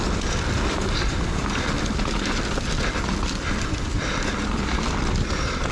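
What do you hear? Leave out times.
Mountain bike riding fast down a loose gravel and rock trail: wind buffeting the camera microphone over the crunch and rattle of the tyres and bike.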